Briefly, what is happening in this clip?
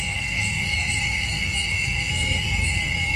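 Steady chorus of insects: continuous shrill high tones.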